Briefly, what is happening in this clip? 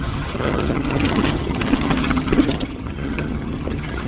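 Mountain bike rolling fast down a rough dirt singletrack: tyres running over dirt, roots and rocks, with frequent clicks and clatters from the bike and a steady low hum underneath.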